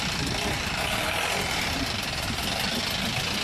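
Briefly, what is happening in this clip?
Longtail boat engine running steadily, heard from on board, with wind and water noise over it.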